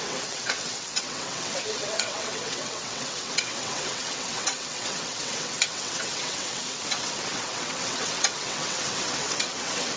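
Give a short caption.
Sea scallops searing in butter in a hot stainless steel sauté pan: a steady sizzle with occasional sharp pops and clicks as butter is added and spooned over them to baste.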